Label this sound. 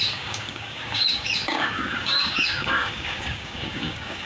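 ladle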